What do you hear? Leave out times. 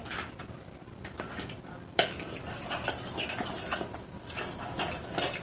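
A spoon stirring thick muffin batter in a mixing bowl: repeated irregular scrapes and clicks of the spoon against the bowl.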